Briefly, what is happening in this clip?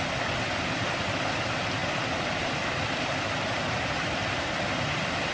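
Waterfall pouring over a rock ledge and splashing into a pool: a steady, even rush of falling water.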